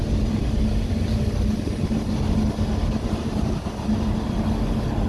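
Steady low drone of a ship's machinery under way, with a constant hum.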